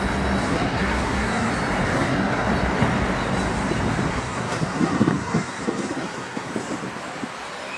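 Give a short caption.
Turbocharged two-stroke Detroit Diesel 8V71T V8 idling steadily under background voices.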